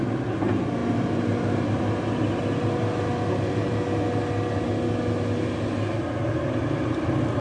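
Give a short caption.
Hitachi ZX-210 long-arm excavator's diesel engine running steadily under hydraulic work.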